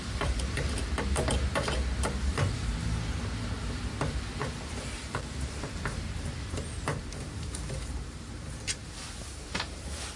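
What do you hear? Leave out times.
Scattered metallic clicks, clinks and knocks from parts of a sliding miter saw, its metal fence and table fittings, being handled and adjusted by hand.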